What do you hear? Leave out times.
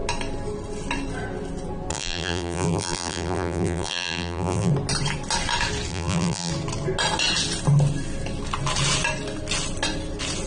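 A steel spoon scraping across a plate while whole spices, onion and garlic pieces drop and rattle into a steel mixer-grinder jar.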